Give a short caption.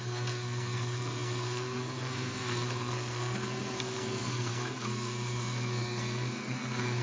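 Heavy diesel construction machinery running.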